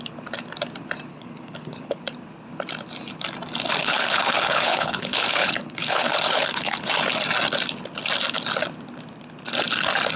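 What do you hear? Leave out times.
A clear plastic bag crinkling and rustling as hands handle it, in irregular bursts with short gaps.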